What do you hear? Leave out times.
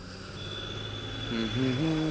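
Hero Super Splendor motorcycle riding through town traffic.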